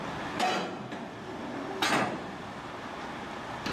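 Three sharp metal clanks, each ringing briefly, from the steel loading ramp and linkage gear of a car ferry being worked by crew, over steady background noise.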